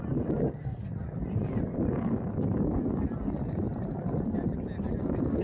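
Outdoor field ambience: wind rumbling on the microphone with muffled, indistinct voices, and a single sharp click about two and a half seconds in.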